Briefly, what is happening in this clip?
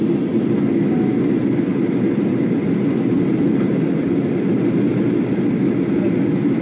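Steady cabin noise of a jet airliner in flight: engine and airflow sound, deep and even throughout, heard from a window seat.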